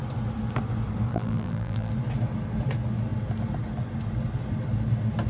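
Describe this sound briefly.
A steady low hum, with a few faint clicks and rubbing from the handheld detector being handled.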